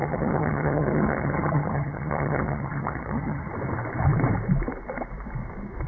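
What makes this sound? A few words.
fish splashing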